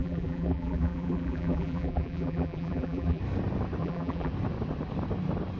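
Motorcycle engine running steadily while riding, with wind buffeting the microphone and frequent short knocks throughout.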